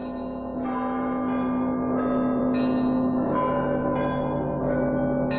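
Church bells ringing: smaller bells struck in a steady run, about one stroke every two-thirds of a second, over the sustained hum of a larger bell, swelling up as it fades in.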